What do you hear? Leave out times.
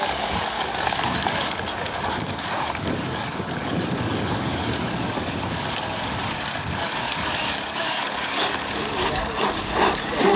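Fast-electric RC rigger boat running at speed on open water: a thin, steady high motor whine over a steady rushing noise.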